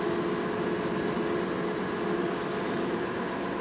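Hino truck cab interior while driving: steady engine and road noise, with a low hum that fades away about halfway through.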